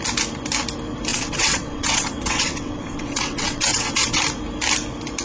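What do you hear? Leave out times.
Plastic Rubik's cube being twisted by hand: irregular runs of quick clicking as the layers turn, over a steady hum.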